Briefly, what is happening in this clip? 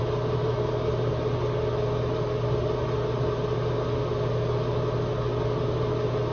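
A steady mechanical hum holds at one pitch throughout. Faint, short scrapes of a straight razor cutting through lathered stubble come now and then.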